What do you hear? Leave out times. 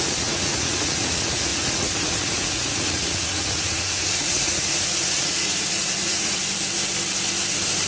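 Motor-driven maize crushing mill running steadily under load, grinding maize kernels into chicken feed meal: a loud, constant mechanical noise with a hiss over it.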